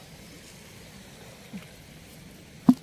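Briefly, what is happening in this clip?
Steady rush of river water.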